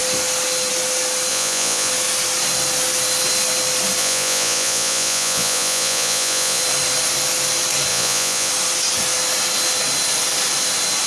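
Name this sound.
cleaning machine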